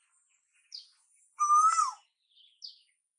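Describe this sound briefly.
Asian koel calling.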